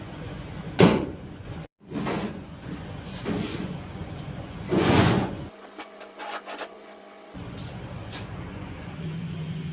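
Metal knocks and clanks as the bottom cover of a chilli-powder oil-mixing machine is fitted and closed by hand, with two louder knocks. A steady low hum comes in near the end.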